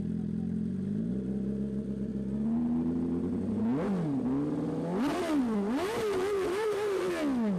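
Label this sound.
motorcycle exhaust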